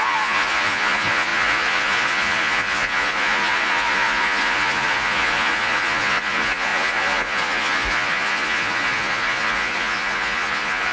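Arena audience applauding steadily at the end of a figure-skating programme.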